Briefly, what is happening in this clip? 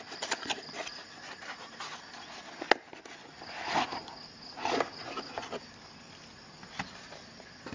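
Cardboard box being opened and handled and a nylon knife sheath with a plastic buckle drawn out of it: crackly rustling and scraping with sharp clicks and taps.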